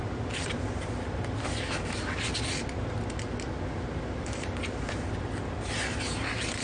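Pages of a photobook being turned and handled: a few soft paper swishes and rustles spread through, over a faint steady low hum.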